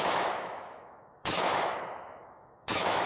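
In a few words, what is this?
pistol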